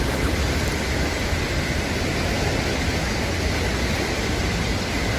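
Steady rushing noise with a low rumble underneath and a faint, steady high tone.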